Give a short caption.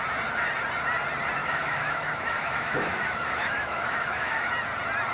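A large flock of snow geese calling: a dense, steady chorus of many overlapping honks.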